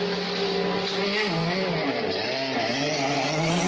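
Mercedes-AMG DTM race car engine running in the pit lane, its pitch wavering up and down as it is revved.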